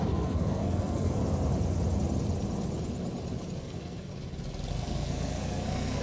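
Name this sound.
airplane engine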